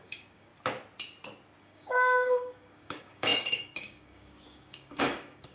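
Metal spoons clinking and tapping against ceramic mixing bowls and a glass sugar jar while pancake batter is stirred, a string of separate clinks. A short child's hum-like voice sounds about two seconds in.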